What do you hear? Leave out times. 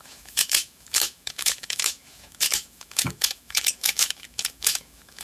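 Plastic Pyraminx puzzle being twisted by hand.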